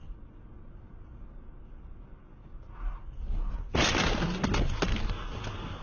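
Steady low rumble of a car driving, heard through a dashcam. About four seconds in comes a sudden loud crash, several bangs within about a second as the car collides, then a rough noise with a few knocks.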